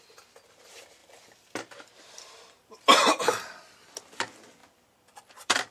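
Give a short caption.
Hands handling a handheld component tester and its test leads over an amplifier's circuit board.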